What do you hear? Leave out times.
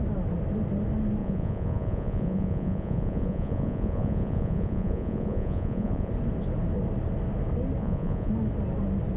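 Steady cabin noise inside a Boeing 787 airliner as it starts to move from the gate: a constant low rumble with a steady hum, with passengers' voices talking over it.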